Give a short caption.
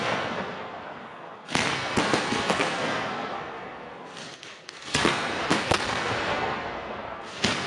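Aerial fireworks shells bursting at close range.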